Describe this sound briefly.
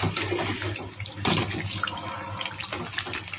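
Yam and hilsa fish curry bubbling in a metal wok.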